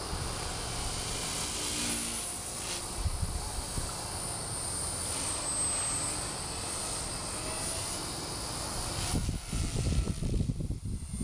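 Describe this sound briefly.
Walkera 4F200 RC helicopter with an upgraded Turbo Ace 352 motor on an 18-tooth pinion, in flight. Its high motor and gear whine wavers up and down in pitch over a steady rushing rotor noise.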